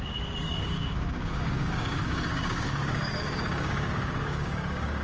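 Yamaha R15 V2 motorcycle's single-cylinder engine running steadily at idle.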